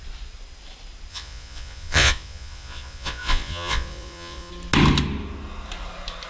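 Direct-fastening nail gun firing two shots about three seconds apart, driving fasteners through an aluminium wall profile; the second shot rings on, and a steady low hum continues after it.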